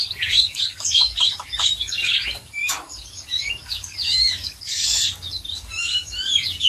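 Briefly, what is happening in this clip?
A chorus of many small songbirds in an aviary, with dense overlapping high chirps and calls that go on without a break.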